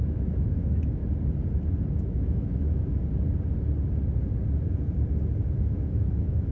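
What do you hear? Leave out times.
Jet airliner cabin noise at a window seat: a steady low rumble of engines and airflow.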